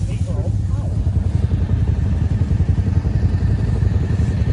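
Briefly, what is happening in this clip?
ATV engine idling steadily close by, a low even running sound with no revving.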